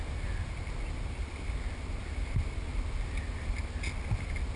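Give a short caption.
Open-top Jeep Wrangler driving slowly over a dirt track: a steady, low engine and tyre rumble.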